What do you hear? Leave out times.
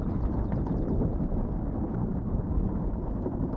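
Steady low rumble of wind buffeting the microphone together with a Hiboy S2 Pro electric scooter rolling over a rough park path, with scattered small knocks and rattles.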